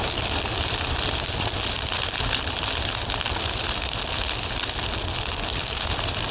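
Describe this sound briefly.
Large brush-pile fire, lit with gasoline, crackling with a dense run of small pops over a steady hiss, with a low rumble underneath. It eases slightly as the flames die down.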